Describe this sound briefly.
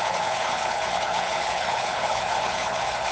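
Well jet pump motor running steadily, bringing the pressure tank up to pressure: a constant whine over an even hum, with no clicking or cutting in and out.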